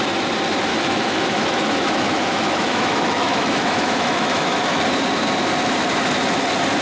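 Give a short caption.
Helicopter in level flight heard from inside the cockpit: a steady, unbroken engine and rotor noise with a few faint constant whining tones over it.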